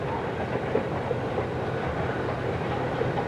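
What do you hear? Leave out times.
A steam-hauled train rolling past: steady wheel-on-rail noise with scattered clicks of wheels over rail joints.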